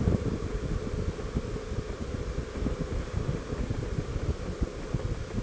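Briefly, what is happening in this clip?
Wind buffeting the microphone of a camera mounted on a moving Honda Gold Wing 1800 motorcycle, a steady, gusty rush from riding at road speed, with road and motorcycle noise beneath it.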